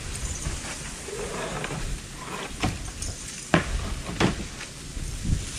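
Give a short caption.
Wooden boards knocking and clattering as lumber is handled.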